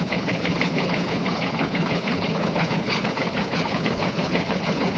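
Rhythmic mechanical-sounding clicking, about five clicks a second, over a steady low hum and hiss.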